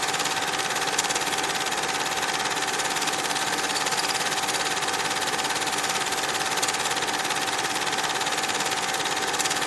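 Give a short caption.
A steady mechanical whirr with a constant high hum, unchanging and with no breaks.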